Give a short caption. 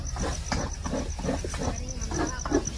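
An insect chirping in a steady, rapid high-pitched pulse, over scattered short knocks and rustles.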